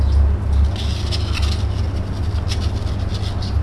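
A small strip of sandpaper scratching against polyurethane foam in two short spells, over a steady low hum.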